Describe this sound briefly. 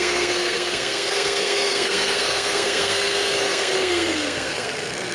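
Electric hand mixer running on slow speed, its metal beaters whipping cream and sugar in a steel bowl: a steady motor hum over a whirring hiss.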